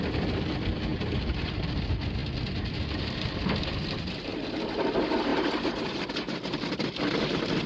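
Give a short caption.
Automatic car wash heard from inside the vehicle's cabin: the wash brushes and cloth strips slap and scrub across the windshield and body while water and foam spray against the glass. It is a loud, steady din.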